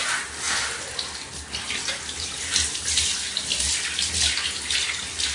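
Water from a handheld shower head spraying onto a small dog's wet coat in a bathtub, with irregular splashing.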